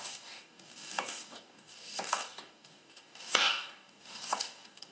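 Chef's knife slicing a carrot into rounds on a plastic cutting board: a crisp cut and knock of the blade on the board about once a second, five or so in all.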